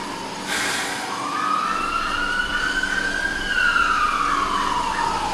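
Emergency vehicle siren wailing: one slow rise and fall in pitch, with the next rise starting near the end. A short burst of hiss sounds about half a second in.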